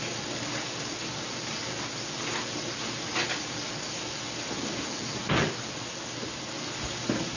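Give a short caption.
Steady hiss.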